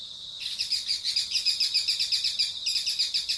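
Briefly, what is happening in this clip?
Insects shrilling steadily at one high pitch.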